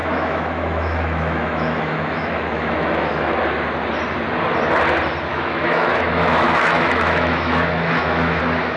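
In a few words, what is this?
airplane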